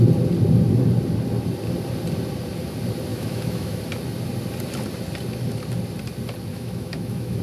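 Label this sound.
thunderstorm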